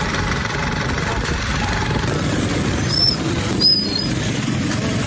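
Motorcycle ride noise: a steady, loud low rumble of wind on the microphone over the running engine.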